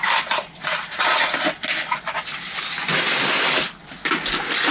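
Small rustles, taps and scrapes of gifts being handled, with one louder rustle lasting nearly a second about three seconds in.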